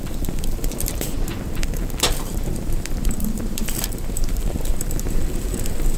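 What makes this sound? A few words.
blow pipe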